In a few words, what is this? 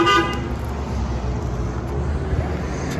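horn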